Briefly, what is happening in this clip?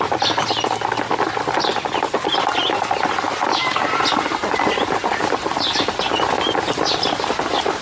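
Ducklings peeping.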